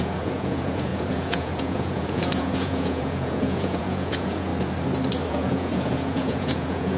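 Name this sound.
fiber connector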